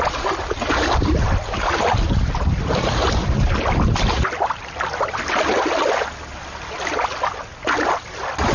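Shallow river water splashing and lapping as a plastic toy turtle is moved through it, with wind buffeting the microphone. About halfway through it cuts abruptly to a quieter, duller ambience, and the splashing returns just before the end.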